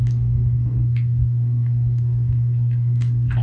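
A steady low hum with a few faint, scattered clicks, about one a second, as the front zipper and hook fastenings of a black shapewear bodysuit are handled.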